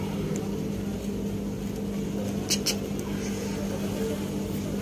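Two small sharp clicks about a fifth of a second apart near the middle, from a smartphone and a wired headphone cable and plug being handled, over a steady low electrical hum.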